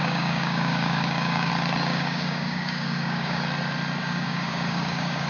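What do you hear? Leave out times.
Ventrac 4000-series compact tractor's air-cooled 31 hp gas engine running steadily under load as its front mower deck cuts through tall brush and grass.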